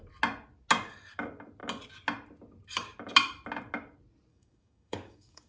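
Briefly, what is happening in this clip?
A metal spoon scraping and clinking against a glass baking dish as thick pastry cream is spread over its bottom: a string of short scrapes and clicks.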